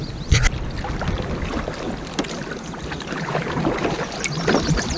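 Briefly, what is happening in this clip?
Canoe being paddled with a double-bladed paddle: repeated paddle strokes and water against the hull, under a low wind rumble on the microphone.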